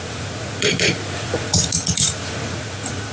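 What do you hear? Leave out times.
Computer keyboard and mouse clicks: two clicks.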